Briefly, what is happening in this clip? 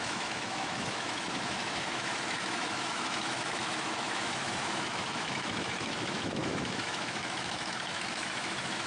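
Engines of outrigger fishing boats running steadily through the surf, over the wash of breaking waves.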